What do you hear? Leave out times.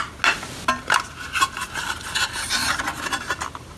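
Sheet-metal lid of an Apple IIc power supply being handled and pressed onto its metal frame: scraping and rubbing of metal on metal, with several sharp clicks as the press-fit lid seats.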